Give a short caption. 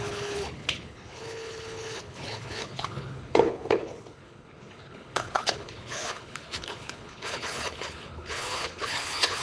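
Ryobi 12 V cordless driver drill being test-run in short trigger pulls. Each time the motor spins up and winds down again.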